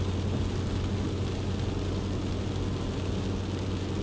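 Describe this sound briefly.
Suzuki Jimny driving at a steady pace: an even engine drone with a constant hiss of tyre and road noise.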